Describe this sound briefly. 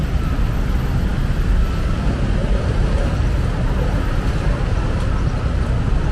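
Steady road traffic noise: a continuous low rumble of passing vehicles on a busy city street, with no single vehicle standing out.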